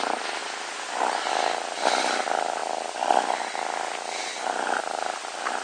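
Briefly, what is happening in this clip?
Tabby kitten purring softly, close to the microphone.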